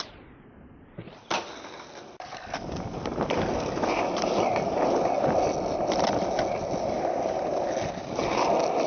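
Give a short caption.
Skateboard wheels rolling on concrete, broken by many sharp clacks of the board popping and landing.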